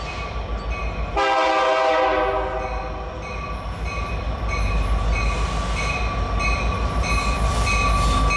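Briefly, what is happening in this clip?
Diesel locomotive air horn sounding four blasts, long, long, short, long: the standard signal for a grade crossing.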